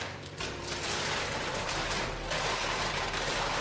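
Tissue paper and a plastic shopping bag rustling and crinkling as a wire fruit basket is unwrapped, louder in the last second and a half.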